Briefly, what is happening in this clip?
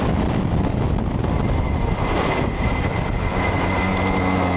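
Rotax 125cc two-stroke kart engine at racing speed, heard from on board.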